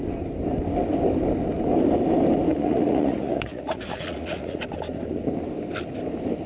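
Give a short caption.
Rushing, scraping noise of snow-sport gear sliding over packed snow, with wind on the microphone.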